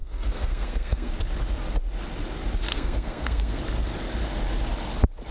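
Car on the move: a steady low road and wind rumble with wind buffeting the microphone, and one sharp knock about five seconds in.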